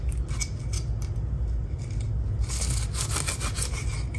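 Fillet knife blade slicing through a mangrove snapper and scraping along its skin and the plastic cutting board in a few short strokes, over a steady low hum.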